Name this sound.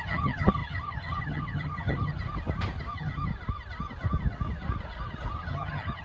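siren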